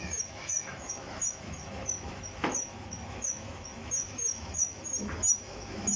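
Paper lamination machine running: a steady low hum with a rhythmic high-pitched squeak, about four squeaks a second, from its rollers turning.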